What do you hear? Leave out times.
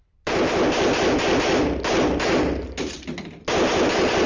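Semi-automatic pistol being loaded and fired in rapid strings on an indoor range.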